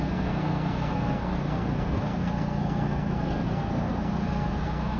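An engine running steadily: a constant low hum over an even rushing noise, with no change in pitch or level.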